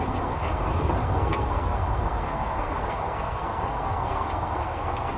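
Footsteps on a dirt-and-gravel track, heard as faint scattered ticks over a steady low rumble, with a few sharper clicks near the end.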